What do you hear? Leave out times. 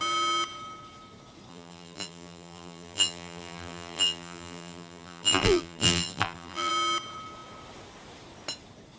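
Steel hand hammer striking the steel bolts of a manhole cover.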